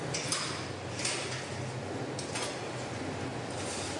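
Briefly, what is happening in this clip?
Döner kebab production-line machinery running with a steady low hum, with several short hissing bursts at irregular moments.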